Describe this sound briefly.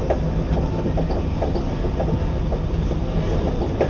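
Paris RER commuter train running on the rails.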